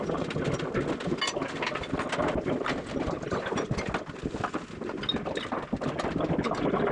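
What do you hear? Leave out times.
Workshop noise around a steam locomotive's raised frames: scattered metal clanks and knocks.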